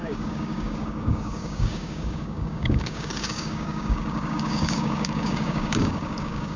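A boat motor running steadily at trolling speed, a low even hum, with a couple of short knocks about two and a half and five and a half seconds in.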